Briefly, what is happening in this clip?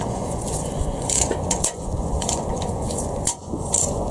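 Click-type torque wrench working an ARP head-stud nut down on a Honda B18C4 cylinder head: short rasps of the ratchet between pulls.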